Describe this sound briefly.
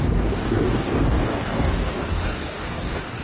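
Heavy rain falling steadily, with thunder rumbling several times.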